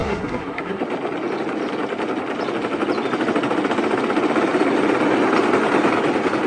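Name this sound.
tram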